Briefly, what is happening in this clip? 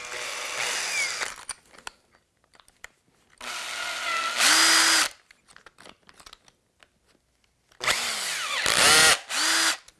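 Makita cordless drill with a 10 mm bit, boring a hole through model-railway trackbed and baseboard. It runs in a few short bursts, each winding down as the trigger is released.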